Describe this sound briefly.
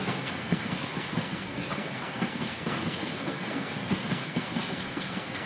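Freight train's container flat wagons rolling past at about 30 km/h: a steady rumble of steel wheels on rail.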